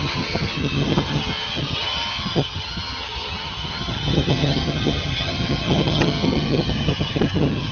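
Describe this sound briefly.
Radio-controlled aerobatic model airplane's motor and propeller running continuously, the pitch swinging up and down again and again as the throttle is worked through low hovering and nose-up 3D manoeuvres.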